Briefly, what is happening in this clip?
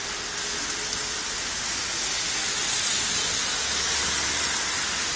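Heavy rain pouring steadily onto a flooded road and paving, a dense even hiss, with passing cars' tyres swishing through the standing water.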